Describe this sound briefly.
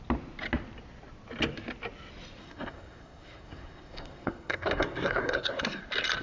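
Metal clicks and clinks from a Can-Am Renegade 1000's secondary clutch as it is worked by hand onto its splined shaft against its spring.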